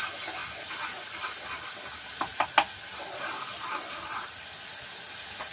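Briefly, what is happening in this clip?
Garlic sizzling steadily in hot pork lard in a pan, browning, with irregular clicks and scrapes of a utensil stirring it against the pan.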